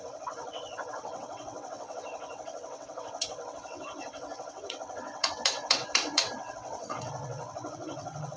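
Sharp metal clicks from parts being handled and fitted inside a motorcycle engine's opened crankcase: a single click about three and a half seconds in, then a quick run of five clicks around six seconds in, over steady background noise.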